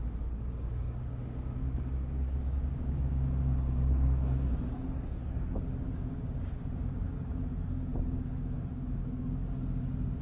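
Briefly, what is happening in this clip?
City street traffic: a steady low hum of motor vehicle engines, buses and cars, over road noise.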